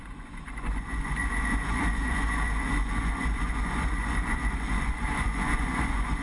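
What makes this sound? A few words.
wind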